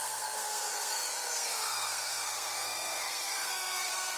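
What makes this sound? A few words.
track saw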